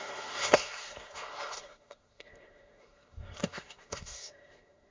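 Packing foam being pulled and worked out of a shipping box: rustling and scraping with sharp snaps and creaks, the loudest a crack a little under a second in. A second bout of rustling and knocks follows past the middle after a short lull.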